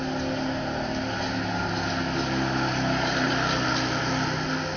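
Motor vehicle engines running, with one engine growing louder and rising in pitch from about two seconds in and dropping away near the end.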